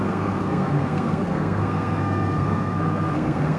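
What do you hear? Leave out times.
CNC machining centre roughing aluminium under flood coolant with a 16 mm four-flute carbide end mill at high spindle speed: a steady rush of cutting and coolant spray.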